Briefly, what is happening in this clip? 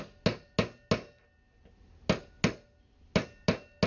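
Hammer blows on steel driving a worn bearing out of a Hustler Raptor SDX mower deck spindle housing, each blow ringing.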